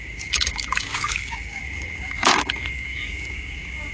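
A steady high-pitched drone of night insects, with soft rustling about half a second in and one short, loud splash about two and a half seconds in.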